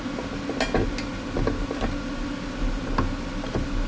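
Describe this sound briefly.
Galvanized steel chain clinking and knocking in scattered sharp clanks as it is handled.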